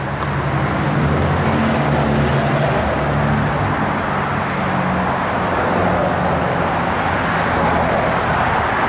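A motor vehicle's engine running steadily at a low, even pitch, with a broad rushing noise over it.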